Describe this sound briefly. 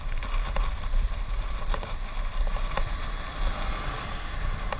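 Wind noise and road rumble on the handlebar camera of a road bicycle riding along a road, with scattered small clicks and rattles from the bike.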